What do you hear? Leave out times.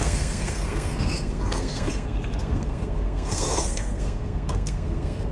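Close-up eating sounds: chewing and slurping of hotpot meat and noodles, with sharp clicks of chopsticks against bowls.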